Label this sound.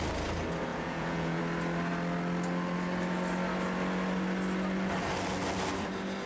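car engine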